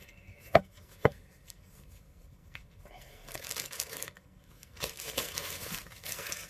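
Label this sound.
plastic bag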